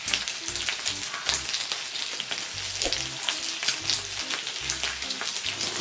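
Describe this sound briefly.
Pork belly slices sizzling on a grill pan: a steady hiss dotted with the crackle of spattering fat.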